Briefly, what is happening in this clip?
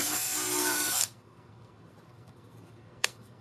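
Cordless drill spinning a buffing pad against a plastic light-bar lens: a steady motor whine with the pad rubbing on the plastic.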